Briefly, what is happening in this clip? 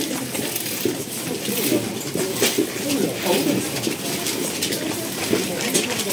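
Overlapping chatter of several people walking together, with scattered light clicks throughout.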